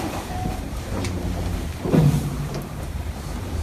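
Steady low rumble of room and handling noise, with a few faint clicks and a brief, faint murmur of a voice about two seconds in.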